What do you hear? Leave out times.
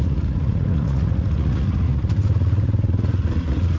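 Dirt bike engine running at low trail speed, its pitch rising and falling with the throttle, with clatter and knocks from the bike working over rough, rocky ground.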